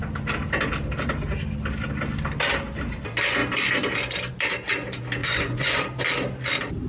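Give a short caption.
Hand ratchet clicking as a socket wrench undoes the crossmember bolts.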